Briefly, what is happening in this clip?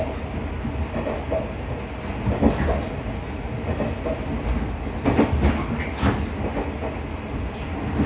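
KiHa 110 series diesel railcar running along the line, heard inside the passenger cabin: a steady low rumble of engine and wheels on rail, with a few sharp knocks scattered through it.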